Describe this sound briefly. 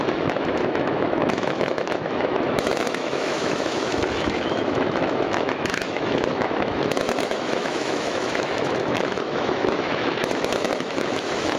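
Many fireworks going off across the area at once: a dense, unbroken barrage of overlapping bangs and crackles with no pause.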